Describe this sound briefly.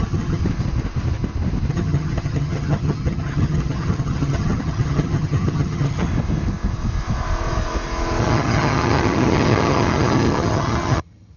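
A fishing boat running fast on the river: heavy wind rumble on the microphone over the boat's motor and the hiss of the wake.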